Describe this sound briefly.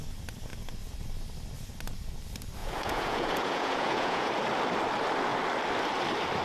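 Wood campfire crackling, with many sharp, irregular pops over a low rumble.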